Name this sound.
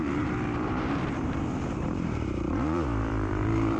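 dirt bike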